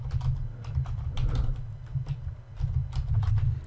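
Typing on a computer keyboard: a run of faint, irregular key clicks over a low steady hum.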